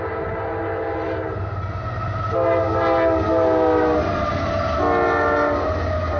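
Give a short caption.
CSX freight locomotive's air horn sounding the grade-crossing signal (long, long, short, long), its chord dropping slightly in pitch as the lead locomotive passes. Under it run the rumble of the diesel locomotives and the clatter of the train's wheels.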